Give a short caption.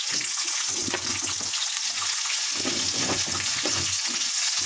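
Cauliflower florets and potato chunks frying in hot oil in a kadhai make a steady sizzle. Irregular soft knocks and rustles run through it as potato pieces are dropped in among the cauliflower.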